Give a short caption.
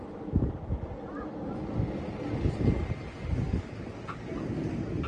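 Vekoma steel roller coaster train running along its track, a continuous rumble, with people's voices mixed in.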